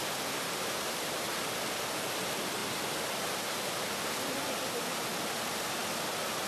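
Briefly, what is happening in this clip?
The Keila-Joa waterfall on the Keila River pouring into foaming water below, a loud, steady rushing that does not change.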